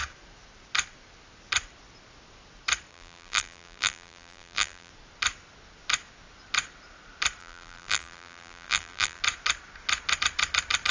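PolarStar compressed-air (HPA) airsoft rifle, set at 80 psi, firing about sixteen single shots that crack sharply and are spaced under a second apart. Near the end comes a quick string of about ten shots.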